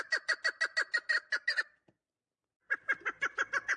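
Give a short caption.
Chukar partridge calling in long, fast runs of repeated clucking notes.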